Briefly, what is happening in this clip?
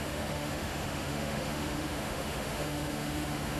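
Porsche Carrera GT's V10 engine idling steadily.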